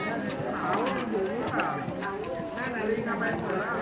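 Several people talking at once, with scattered sharp clicks.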